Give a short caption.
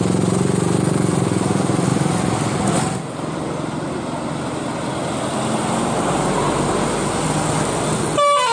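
A steady vehicle rumble.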